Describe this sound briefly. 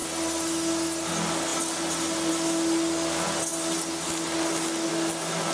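Spindle motor of an automatic drilling machine running, its rotary hole cutter milling a branch-connection hole through the wall of a black ribbed plastic pipe. It is a steady hum with a constant hiss of cutting.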